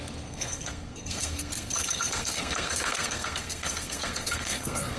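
Light metallic clicking and jingling of clothing fastenings and gear being handled, an irregular run of small clicks that is busiest about two to three and a half seconds in.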